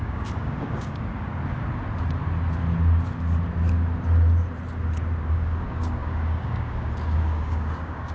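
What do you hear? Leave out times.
Outdoor ambience while walking.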